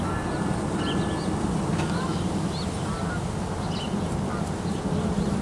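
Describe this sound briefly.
NJ Transit push-pull commuter train standing at a station platform with its locomotive idling: a steady low hum. Short bird calls sound here and there over it.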